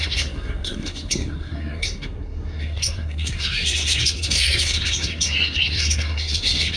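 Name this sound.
bird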